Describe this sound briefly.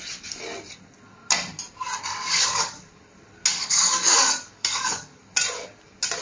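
Spatula scraping and stirring through a soupy curry in a non-stick wok.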